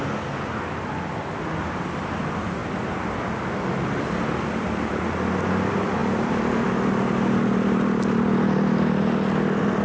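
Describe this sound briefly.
Road traffic running steadily.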